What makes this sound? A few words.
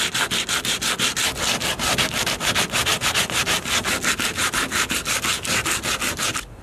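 sandpaper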